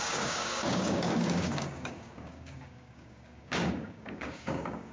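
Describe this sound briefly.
A plastic wheeled garbage cart being emptied into the hopper of a McNeilus rear-loader garbage truck: a run of knocks and bangs of the cart against the truck, with a rush of trash sliding out, over the truck's idling engine.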